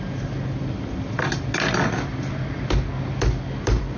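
Three sharp knocks about half a second apart near the end: a cheese knife being struck to drive it into the hard rind of a whole Parmigiano Reggiano wheel. They come after a short scrape about one and a half seconds in.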